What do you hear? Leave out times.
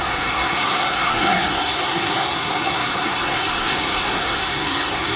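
Steam locomotive, the Southern Railway U class 2-6-0 No. 31806, standing at a platform with steam hissing steadily from it before departure.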